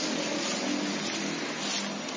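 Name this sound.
engine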